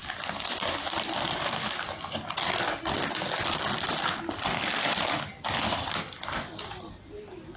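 Plastic courier mailer bag crinkling and crackling as it is handled and torn open by hand, dense for about five and a half seconds, then a few softer rustles as the box is drawn out.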